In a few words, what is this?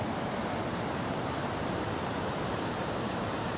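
river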